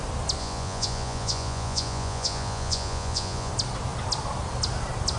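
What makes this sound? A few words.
animal call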